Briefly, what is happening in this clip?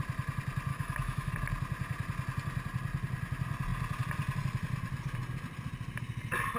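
Kart engine idling with an even pulsing beat that slowly fades, with several sharp knocks and clatters over it.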